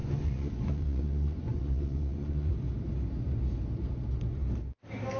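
Steady low rumble of a road vehicle's engine and tyres, heard from on board while it drives. It cuts off abruptly near the end.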